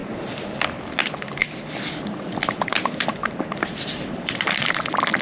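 Thin plastic bottle crackling as it is squeezed by hand around a waterlogged root ball, to loosen the soaked soil so the fig cutting slides out without tearing its roots. Scattered sharp crackles come a few at a time, then bunch together near the end.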